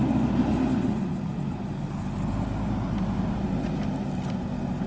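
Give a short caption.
JCB 3DX backhoe loader's diesel engine working as the front bucket pushes and levels soil, revving up and easing off in turns.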